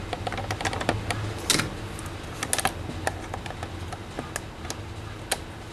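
Irregular light clicks and taps of multimeter test probes being handled and touched against a laptop motherboard, a few louder about two seconds in, over a low steady hum.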